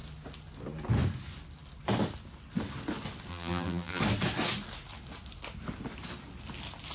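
Cardboard box and plastic packaging being handled and pulled open: a few short scrapes and rustles, the loudest cluster about four seconds in.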